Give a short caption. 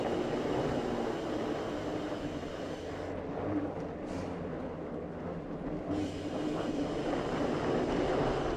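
Mountain bike rolling along a dirt singletrack trail: a continuous rumble of tyres on the ground and rattle of the bike.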